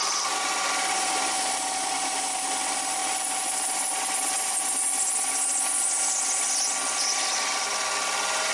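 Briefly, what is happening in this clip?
Chinese mini lathe running at a steady speed with a constant motor whine, while a ball turning attachment is swung across the spinning workpiece taking light cuts to form a ball. Two stretches of higher hiss come and go during the cutting.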